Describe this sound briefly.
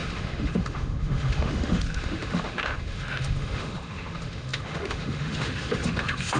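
Water lapping and splashing against the hull of a small fishing boat sitting still on the water, over a low rumble. Scattered short clicks and knocks of gear being handled on deck.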